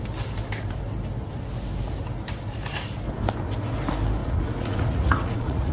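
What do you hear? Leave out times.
A cup of wheat flour tipped from a drinking glass into a glass mixing bowl.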